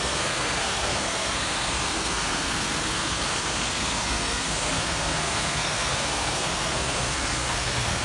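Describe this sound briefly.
Muddy floodwater from a heavy downpour rushing past in a torrent, carrying debris: a steady, unbroken noise of running water.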